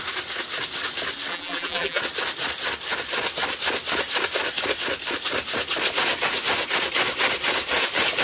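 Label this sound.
shoe brush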